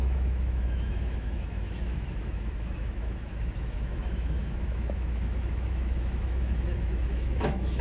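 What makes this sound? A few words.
truck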